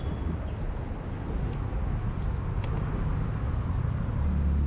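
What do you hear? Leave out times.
Steady low rumble of city road traffic.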